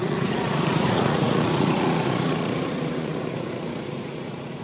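A passing motor engine that swells to its loudest a second or two in, then fades away.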